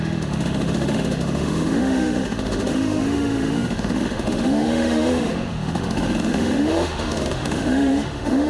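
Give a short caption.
Off-road motorcycle engine running hard on a trail ride, its pitch rising and falling again and again as the throttle is opened and closed.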